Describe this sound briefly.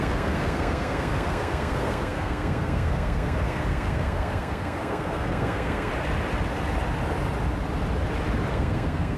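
Small waves breaking and washing over rocks and pebbles along a bay shore, a continuous rushing surf that swells and eases, with wind buffeting the microphone as a low rumble.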